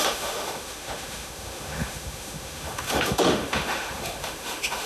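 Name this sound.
knock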